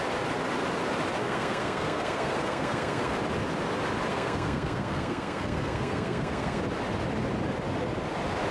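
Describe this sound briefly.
Fast mountain creek rushing over rapids in a narrow rock canyon: a loud, steady roar of white water.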